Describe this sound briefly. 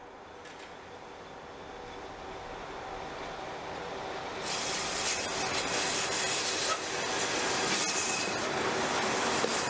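Freight train hauled by two DB class 151 electric locomotives approaching and passing close by.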